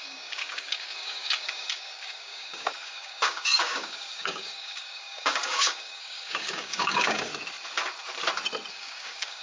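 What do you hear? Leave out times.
Split firewood and a folding steel fire stand being handled: irregular clatters, knocks and clinks of wood against wood and against metal.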